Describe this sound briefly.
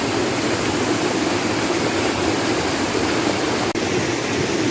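Shallow rocky river rushing steadily over boulders and small cascades.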